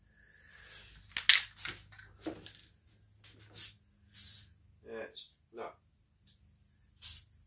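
Rust-Oleum aerosol spray paint can being shaken, its mixing ball clattering against the metal, loudest about a second in, with a couple of short hisses of spray.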